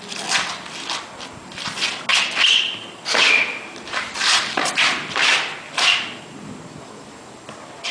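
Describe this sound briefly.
Chinese straight sword (jian) swung through the air in a series of short swishes, about a dozen spread unevenly, with sneakers scuffing and stepping on asphalt between them.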